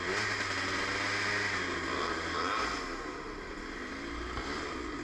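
Yamaha DT50's small two-stroke engine running, its pitch wavering up and down, with a brief louder burst about three seconds in.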